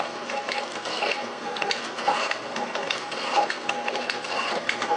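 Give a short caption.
Metal shaper running under power, its ram stroking back and forth as the tool takes cuts in a metal workpiece.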